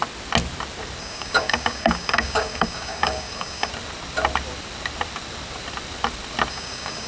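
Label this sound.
rain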